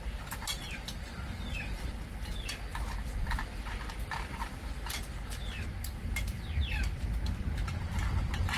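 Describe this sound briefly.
Utensils clicking against bowls and dishes at a meal, a few scattered sharp clicks.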